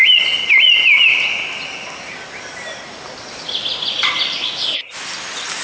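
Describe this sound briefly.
Birds chirping in short bursts over a quiet background.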